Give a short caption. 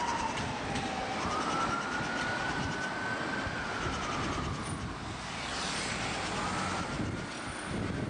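Ambulance siren on a slow wail: each cycle jumps quickly up in pitch.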